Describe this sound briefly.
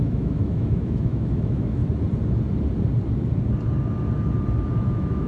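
Steady low roar of an airliner's engines and rushing air, heard inside the cabin during the climb after takeoff.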